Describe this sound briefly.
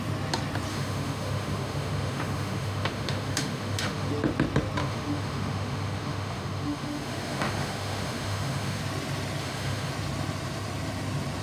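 Wooden spatula stirring chopped chayote in a metal pot, knocking against the pot now and then.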